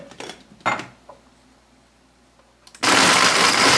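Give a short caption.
Ice tipped from a glass measuring cup knocks into a blender jar.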